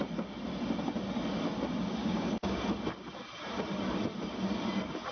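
Vintage Manx Electric Railway tramcar running along the track, heard from on board: steady wheel-on-rail and running noise. The sound drops out abruptly twice, about two and a half seconds in and near the end.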